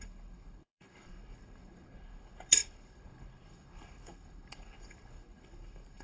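Scattered light taps and clinks of a spoon and bread against a stainless steel plate, with one sharper clink about two and a half seconds in.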